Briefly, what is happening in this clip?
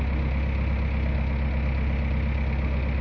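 JCB 3DX backhoe loader's diesel engine idling steadily.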